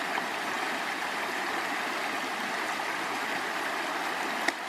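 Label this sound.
stream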